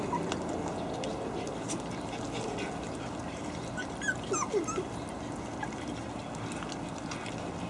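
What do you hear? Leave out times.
Havanese puppies whimpering and yipping in short, high squeaks scattered throughout.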